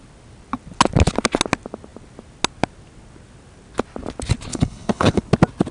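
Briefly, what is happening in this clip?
Handling noise on a drone-mounted action camera as it is adjusted by hand.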